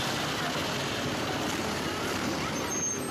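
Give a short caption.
A procession of motorcycles riding slowly past, many engines running together in a steady, loud mix, with spectators' voices mixed in.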